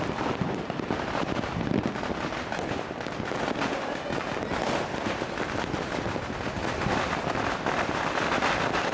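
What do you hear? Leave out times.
Many fireworks and firecrackers going off at once in a dense, unbroken crackle of overlapping pops and bangs, with aerial shells bursting among them.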